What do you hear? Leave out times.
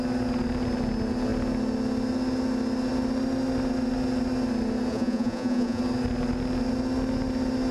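Electric motors and propellers of a small FPV aircraft in flight, heard from its onboard camera: a steady whine whose pitch shifts a little up and down with the throttle, with wind rumble on the microphone underneath.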